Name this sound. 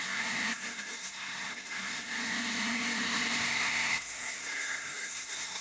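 power tools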